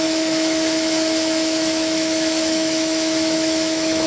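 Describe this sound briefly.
CNC milling machine spindle cutting a metal part with a gold-coated end mill.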